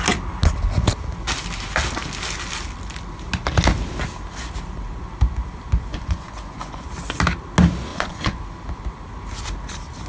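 Hands working on a Samsung P7510 tablet during a battery swap: scattered small plastic clicks and taps, with a second-long scrape about a second in. Two sharp clicks stand out, about three and seven seconds in.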